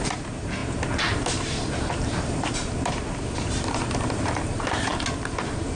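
Small screws being turned out of the plastic screen frame of an AST Ascentia J laptop: scattered light clicks and ticks of a small screwdriver and handled plastic, over a steady low hum.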